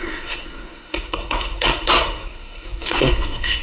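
Hand and plastic scoop rummaging in a plastic tub of protein powder: a string of irregular scrapes and clicks with dull handling bumps, as the scoop is dug out and loaded with powder.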